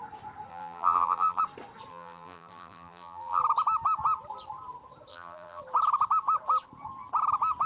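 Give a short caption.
Zebra dove (perkutut) cooing.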